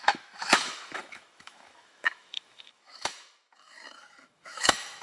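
Manual pole splitter's steel wedge driven down into a small log again and again: about six sharp knocks, unevenly spaced, with wood cracking and splintering between the last two strikes as the log splits apart.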